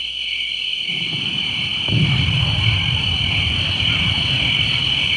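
Crickets chirping in a steady high trill, a recorded night-time soundscape. A low rumble comes in about a second in and grows louder.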